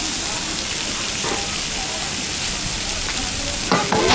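Food frying in a large metal kadhai, a steady sizzling hiss. A few sharp knocks near the end.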